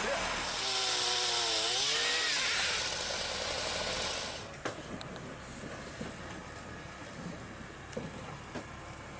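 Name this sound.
power saw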